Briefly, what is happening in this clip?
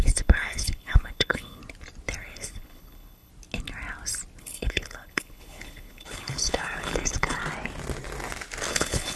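Close-up whispering into a foam-covered microphone, with many soft, sharp mouth clicks between the words.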